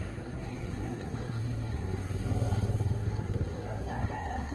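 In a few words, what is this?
rooster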